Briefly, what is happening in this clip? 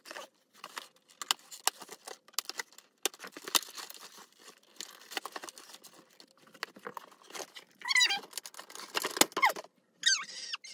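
Toy packaging being opened by hand: cardboard and plastic crinkling, rustling and tearing in stop-start bursts with short gaps between them.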